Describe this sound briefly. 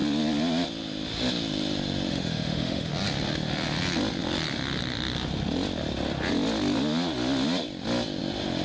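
Motocross bike engine heard on board while riding a dirt track: it revs up and drops back again and again as the rider works the throttle and gears, with wind rushing over the microphone and occasional rattles and knocks.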